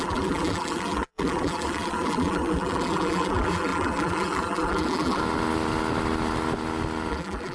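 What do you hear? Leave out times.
A 32cc two-stroke Craftsman string-trimmer engine, converted into an outboard motor, drives a canoe at a steady high speed and is heard up close.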